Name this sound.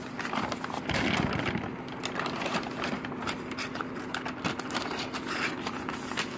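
paper pages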